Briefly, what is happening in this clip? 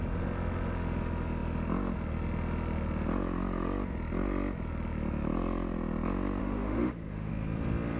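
Dirt bike engine under way, revving up and down as the throttle is worked, its pitch climbing and falling again and again.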